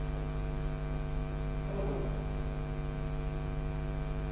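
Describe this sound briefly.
Steady electrical mains hum with many overtones, running under a hushed church.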